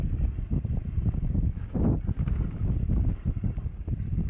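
Wind buffeting the action camera's microphone, mixed with the rumble and rattle of a mountain bike riding fast down a dirt trail. The noise starts and cuts off abruptly.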